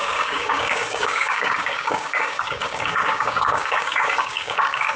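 Curry leaves frying in hot oil with cumin and fennel seeds: a steady sizzle with many scattered crackles and pops as the leaves splutter during the tempering.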